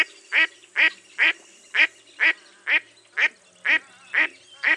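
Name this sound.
duck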